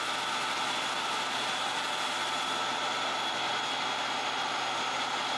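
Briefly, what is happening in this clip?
Fire engine running steadily with its pump feeding charged hose lines: a constant engine and pump hum with several steady whining tones.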